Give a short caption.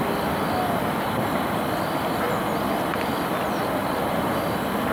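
Steady hum of distant city traffic, fading slightly, with a few faint high chirps.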